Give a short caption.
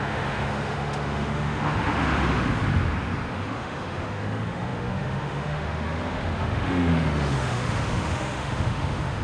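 Road traffic: a car idles close by with a steady low engine hum and later pulls away.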